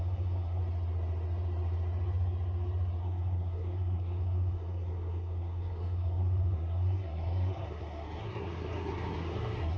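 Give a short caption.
A motor vehicle engine running steadily close by.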